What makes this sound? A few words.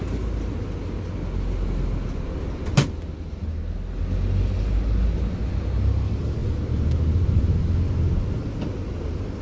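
bus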